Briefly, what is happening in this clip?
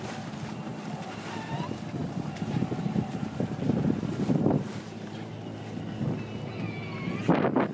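Bow wave of a sailboat under sail rushing and splashing along the hull, with wind buffeting the microphone.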